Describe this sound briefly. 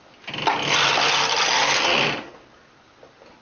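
Carriage of a Brother 260 bulky knitting machine being pushed back and forth across the needle bed, knitting row after row.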